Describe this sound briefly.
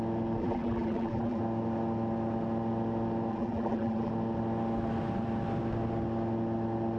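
Airboat engine and propeller running at speed.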